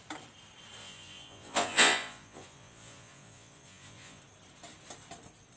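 Stainless steel idli steamer and its lid clanking as the stand of moulds is settled in and the lid is put on: two loud ringing clanks about one and a half seconds in, with lighter metal knocks before and after.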